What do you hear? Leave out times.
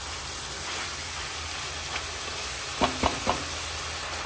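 Beef pieces frying in oil and spices in a metal pot, sizzling steadily as a silicone spatula stirs them.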